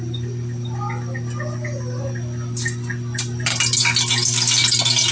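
Cooking oil poured from a bottle into a large aluminium wok, crackling as it meets the hot metal. The dense crackle starts about two-thirds of the way in and grows louder, over a steady low hum.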